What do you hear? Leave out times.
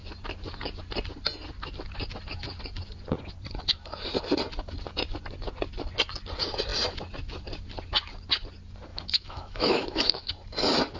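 Close-miked chewing and mouth sounds of someone eating noodle soup: irregular smacks and clicks.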